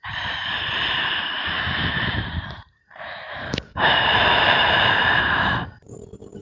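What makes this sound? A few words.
hiss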